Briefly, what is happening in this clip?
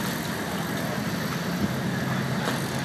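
A boat's engine running steadily with an even hum, over a hiss of water and wind.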